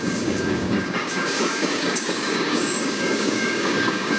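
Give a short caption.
Freight train cars rolling past close by, wheels clacking steadily over the rail joints, with a thin steady high whine running underneath.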